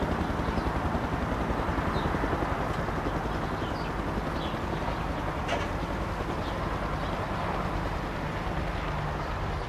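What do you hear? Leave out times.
Steady outdoor vehicle-type noise with a low throb.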